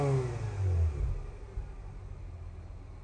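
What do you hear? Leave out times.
Hyundai Tuscani Elisa 2.7-litre V6 exhaust, fitted with 6-2-1 headers, a catalytic converter delete and a racing cat-back system.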